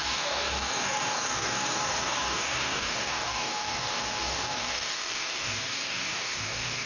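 Tormach PCNC 1100 spindle running at 1850 rpm, with flood coolant spraying, as a small drill feeds slowly into 4140 steel to make a hole for reaming. The sound is a steady hiss with a faint whine that stops about halfway through, and a low hum comes in near the end as the drill is back out of the hole.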